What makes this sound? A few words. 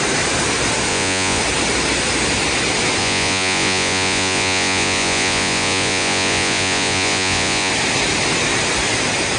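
creek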